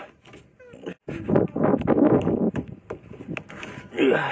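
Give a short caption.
A man's wordless grunts and exclamations of effort while climbing a metal playground frame.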